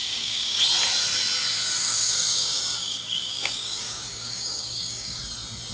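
Holy Stone HS110W budget quadcopter drone's small electric motors and propellers whining in flight. The buzz swells about half a second in and is loudest for the next couple of seconds, then grows fainter.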